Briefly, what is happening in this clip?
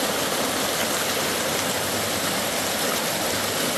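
Fast, shallow mountain river rushing over stones.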